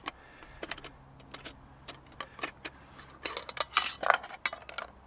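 Handling a nested aluminium camping cook set: scattered clicks and rustles as it is slid out of its mesh storage bag, then a quick run of metal clinks and taps about three and a half seconds in as the pot lid with the utensils on it is lifted off.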